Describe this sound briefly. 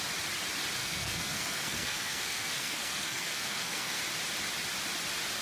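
Heavy hailstorm.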